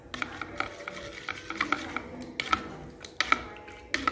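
Metal spoon stirring a thin sauce in a bowl, clinking against its sides in quick, irregular taps with a brief ring.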